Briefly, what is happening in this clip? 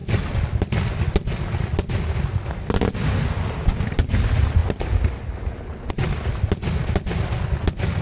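Daylight fireworks display.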